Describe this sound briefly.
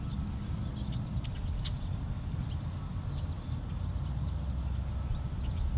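Outdoor ambience: small birds chirping over a steady low rumble.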